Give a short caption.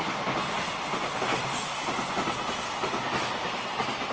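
JR Freight EF210 electric locomotive hauling a long container freight train past, wheels clattering over the rail joints.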